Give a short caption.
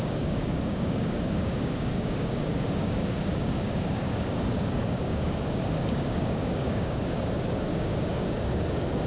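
Steady rush of a whitewater river's rapids, with wind buffeting the microphone and adding a low rumble.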